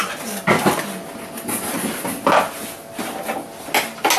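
Handling noises: a few light knocks and clicks of small plastic and cardboard items being set down and touched on a table. The loudest knock comes about two seconds in, with a quick cluster of taps near the end.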